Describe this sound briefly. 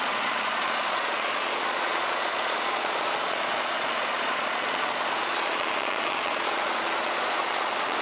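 Cessna 210D's six-cylinder engine and propeller running steadily, mixed with rushing airflow, heard inside the cabin in flight with the landing gear extended on the approach.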